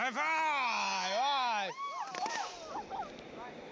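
River rafters yelling: one long drawn-out shout lasting nearly two seconds, then shorter calls from the crew. Rushing, splashing river water runs underneath in the second half.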